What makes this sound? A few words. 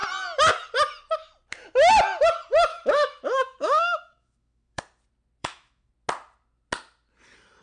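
laughter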